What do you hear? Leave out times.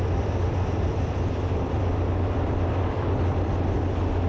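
Motorcycle under way at a steady speed: a constant low engine drone under an even rushing noise, with no change in pace.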